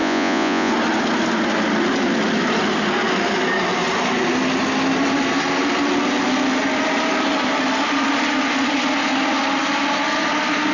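A pack of Legends race cars running at speed, their Yamaha motorcycle engines at high revs. Several engine notes overlap and drift up and down in pitch as the cars go by.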